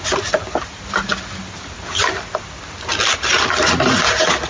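Small cardboard box being handled and pried open with gloved hands: faint rubbing and scraping of cardboard flaps with a few small ticks, busier in the second half.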